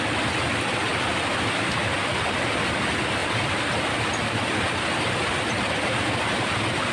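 Shallow stream water flowing steadily over a low concrete weir and around rocks, a constant, even rushing.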